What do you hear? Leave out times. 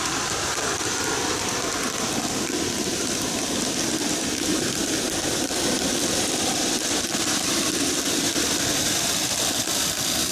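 N gauge model trains of Keihan 1000 series and 7200 series electric cars running on plastic canted track: a steady rolling hiss and fine rattle of the small wheels and motors.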